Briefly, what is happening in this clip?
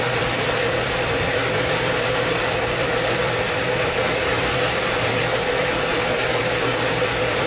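Steady mechanical whirring with a fast, even clatter and a constant hum, the running sound of a film projector on the soundtrack of a copy of the silent 1967 Patterson–Gimlin film.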